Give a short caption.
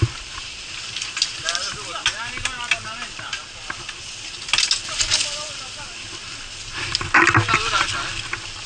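Mountain bike rolling down a dirt trail.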